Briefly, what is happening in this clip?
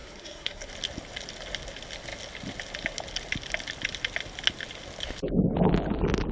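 Underwater hiss with faint scattered crackling clicks.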